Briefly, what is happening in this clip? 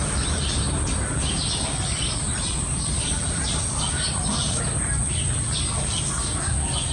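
Birds chirping over and over above a steady high-pitched whine.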